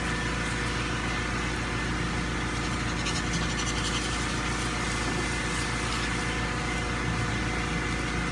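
A steady low hum from a running electric motor, unchanging throughout, with a few faint scratchy rustles about three seconds in.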